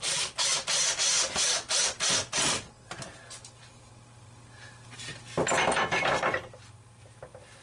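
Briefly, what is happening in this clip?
Woodworking noises at the bench.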